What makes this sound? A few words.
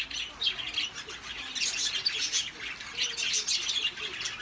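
birds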